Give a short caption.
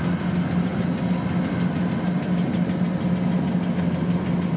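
Kubota DC-108X combine harvester's diesel engine running steadily as the machine cuts rice, a constant even drone with no sudden knocks or changes.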